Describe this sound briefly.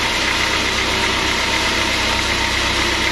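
Large log band sawmill running steadily: a constant machine drone with a steady high whine from the motor and the running band blade.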